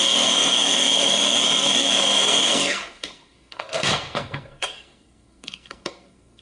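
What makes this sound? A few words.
blender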